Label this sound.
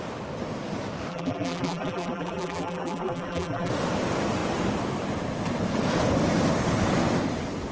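ocean surf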